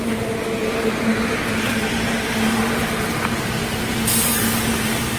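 A steady low mechanical hum holding one constant pitch. A faint hiss joins it about four seconds in.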